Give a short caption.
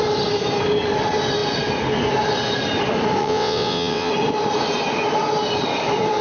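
Double-stack intermodal freight train passing close by, its well cars rolling steadily over the rails with a continuous steady squeal from the wheels.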